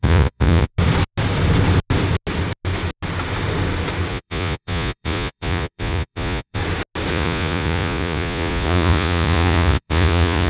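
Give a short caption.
Heavy rain pouring in a steady hiss during a harsh rainstorm.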